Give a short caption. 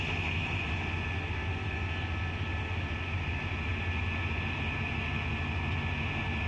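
Diesel locomotive engines running steadily at low revs: a deep, even hum with a hiss above it and no change in level.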